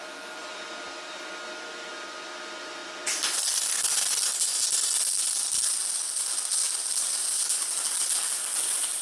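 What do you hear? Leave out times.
A steel screw clamp clanks and knocks as it is set and tightened on a perforated steel welding table, over the steady hum of the welder.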